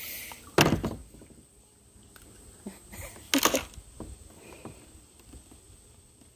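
Knocks and thumps against a kayak as a hooked largemouth bass is brought in and landed by hand. There is one loud thump about half a second in, a sharp knock near the middle and a few lighter knocks after it, and then the sound fades out.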